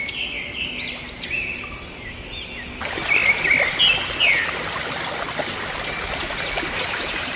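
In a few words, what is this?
machine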